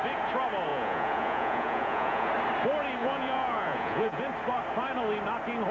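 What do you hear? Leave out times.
Large football stadium crowd cheering, a steady, dense mass of many voices that holds through the whole play.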